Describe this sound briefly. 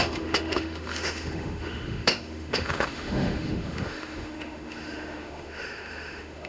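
Mountain bike rolling down a gravel track: tyres crunching over loose stones and the bike rattling, with a few sharp knocks.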